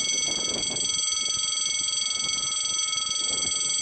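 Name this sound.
level-crossing bell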